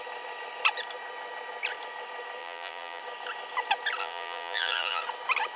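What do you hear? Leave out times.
Thin wooden stick stirring melted candle wax in a stainless steel pot, knocking and scraping against the metal. A few light clicks come first.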